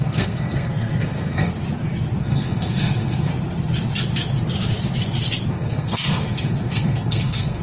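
Steady low background hum with faint scattered ticks, and one sharp click about six seconds in.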